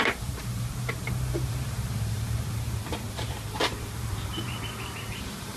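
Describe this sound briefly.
Scattered clicks and knocks of a valve radio's cabinet and parts being handled and fitted back together.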